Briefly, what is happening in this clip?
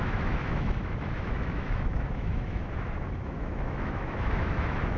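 Wind rushing over the microphone of an MD80 microcam in flight on a model plane.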